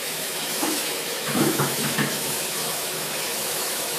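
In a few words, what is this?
hiss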